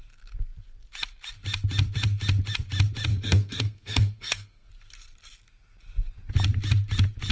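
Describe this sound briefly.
Airsoft rifle firing two long strings of rapid shots.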